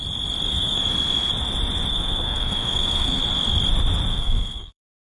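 Night insects, crickets, trilling in one steady high unbroken tone over a low rumbling noise. Both stop suddenly about four and a half seconds in.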